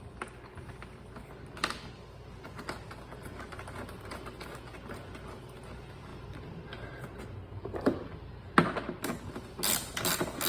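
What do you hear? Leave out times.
Small clicks and taps of hands working wire connectors and plastic parts at a mower's battery tray.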